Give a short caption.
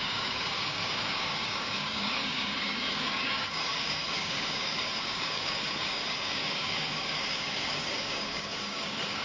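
A large vertical band saw runs steadily while a pine plank is fed through its blade and sawn lengthwise, giving a continuous even noise of the blade cutting wood.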